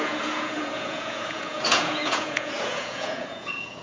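A steady electric motor hum with a couple of light knocks about two seconds in, and a short high beep near the end.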